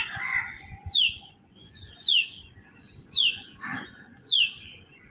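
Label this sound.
bird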